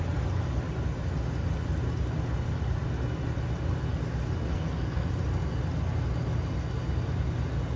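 Curry buns deep-frying in a commercial fryer: a gentle, steady sizzle of hot oil over a constant low hum of kitchen equipment.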